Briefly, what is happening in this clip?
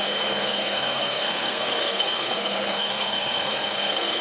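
DeWalt cordless drill running a diamond bit into a glass chandelier arm, grinding the glass.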